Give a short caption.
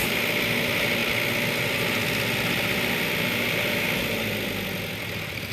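Mahindra tractor's diesel engine pulling a trailer loaded with sand through soft ground, its note rising and falling several times as it is given throttle under load.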